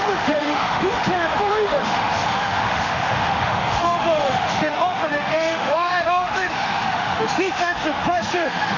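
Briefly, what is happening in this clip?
Basketball arena crowd noise, a loud steady roar of cheering throughout, with sneakers squeaking on the hardwood court and the occasional thud of the ball bouncing.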